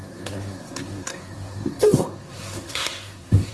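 Plastic squeeze bottle of barbecue sauce being squeezed into a stainless steel bowl, with a short squelch and a sputtering burst partway through, then two knocks near the end, over a steady low hum.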